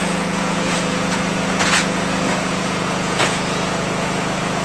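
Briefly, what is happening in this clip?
Steady low mechanical hum, with a handful of sharp knocks and clicks scattered through it.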